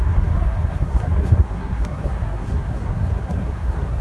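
Steady low outdoor rumble, with a few faint soft taps of a hand patting down loose garden soil over sown seeds.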